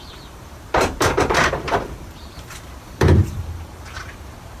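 Steel IKEA Skorva bed rails knocking and clanking as they are handled and set down on the cargo van's metal floor: a few sharp knocks about a second in, a heavier thunk about three seconds in, and another knock near the end.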